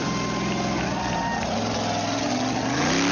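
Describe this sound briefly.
Lifted 4x4 mud-bogging truck's engine revving hard through the mud pit, its pitch climbing and falling several times.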